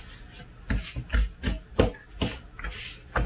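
A utensil stirring and scraping through crumbly walnut crumb topping in a plastic bowl: about ten irregular scraping strokes with soft knocks against the bowl.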